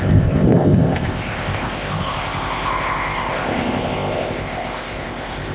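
Motorcycle engine running at low speed as the bike slows and stops by the curb, under a steady rush of wind noise on the microphone.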